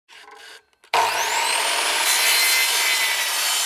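Electric sliding compound mitre saw switched on about a second in, its motor whining up to speed, then cutting through a wooden board.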